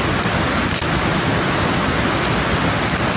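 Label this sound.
wood fire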